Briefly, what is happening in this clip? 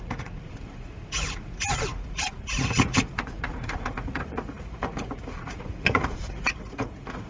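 Irregular knocks, clicks and handling noises from carpentry work on wooden framing.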